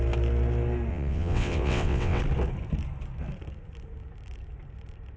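A car engine revs and holds, then eases off. About one and a half seconds in comes a loud, crunching collision noise lasting about a second, followed by scattered clicks and rattles at a lower level.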